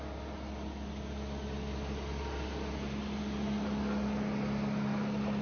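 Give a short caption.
Diesel engine of a JCB tandem (double-drum) road roller running steadily as the roller drives over the road base.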